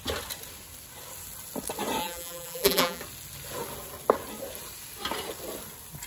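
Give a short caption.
Spiced chicken feet being stirred and tossed in a large metal pot, with irregular knocks and scrapes against the metal.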